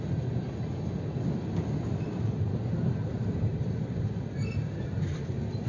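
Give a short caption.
Freight train of tank cars rolling past close by.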